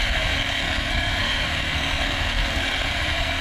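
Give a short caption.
Yamaha dirt bike engine running steadily under way as it is ridden, heard from the rider's onboard camera, with a low rumble of wind on the microphone.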